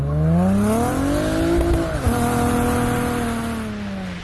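Honda Accord engine, running on E85, accelerating hard from a standstill. Its pitch climbs steeply, drops sharply at an automatic upshift about two seconds in, then holds and eases slightly before fading out.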